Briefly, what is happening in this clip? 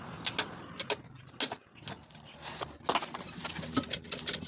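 Hand work on a car: scattered clicks and small metallic clinks.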